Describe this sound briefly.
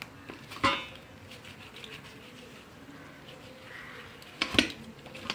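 Dough being kneaded by hand in a stainless steel plate, with a few knocks and clinks on the metal.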